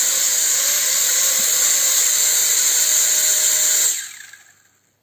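Carrera RC Motion Copter toy quadcopter's four small motors and propellers whining steadily at a high pitch while the drone is held in the hand. About four seconds in the motors are switched off and the whine dies away within about a second.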